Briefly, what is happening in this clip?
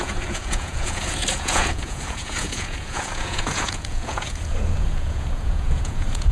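Irregular crunches and knocks of footsteps and shovels working coarse sand and gravel as a heavy wooden post is handled and set in its hole.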